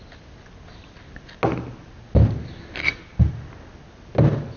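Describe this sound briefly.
Engine connecting rod and its bearing cap being handled and set down on a workbench: a few faint clicks.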